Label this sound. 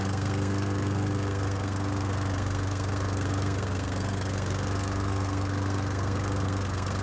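lawn mower engine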